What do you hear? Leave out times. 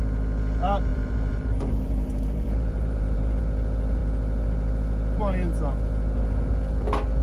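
John Deere 333E skid steer's diesel engine running steadily while its post driver is lowered over a steel T-post, with a few short vocal sounds over it.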